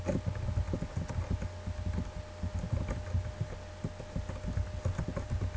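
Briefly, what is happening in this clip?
Typing on a computer keyboard: rapid, irregular keystroke clicks, over a steady low hum.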